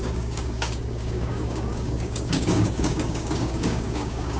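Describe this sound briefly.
Fishing boat's engine droning steadily, with many sharp knocks and clicks over it and a couple of short squeaky chirps.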